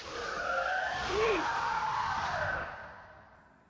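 Screeching monster roar on an anime soundtrack, a titan's cry as Ymir transforms. It swells early, holds with gliding pitch and fades away near the end.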